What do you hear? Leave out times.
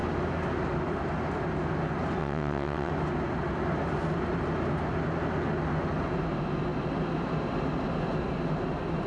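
Cabin noise inside a Boeing 717 in flight: the steady drone of its rear-mounted Rolls-Royce BR715 turbofans and rushing airflow.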